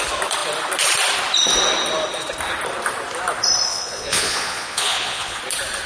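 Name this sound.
table tennis ball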